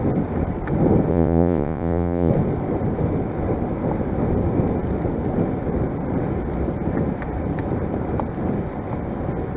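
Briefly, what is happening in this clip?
Wind rushing over the microphone of a camera on a moving bicycle.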